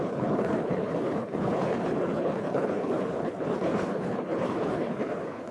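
Gusty wind buffeting the microphone in a loud, rumbling roar, mixed with the engine noise of a small twin-engine business jet rolling along the runway.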